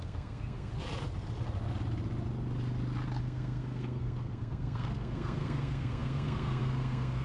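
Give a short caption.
Motorcycle engine idling and running at low speed.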